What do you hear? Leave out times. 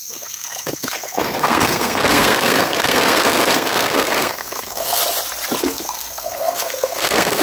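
Water sloshing and trickling as fresh turmeric roots are washed in a basin, with light clicks of roots dropped into a woven bamboo basket.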